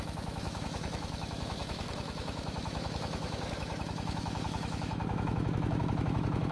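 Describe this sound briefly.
Engine-driven sawmill circular saw ripping a long timber beam: a steady engine drone under the rasp of the blade cutting through wood.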